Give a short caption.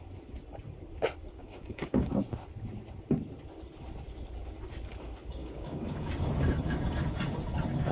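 Workbench handling sounds: plastic squeeze bottles knocked and set down on the wooden bench, with several sharp clicks and taps.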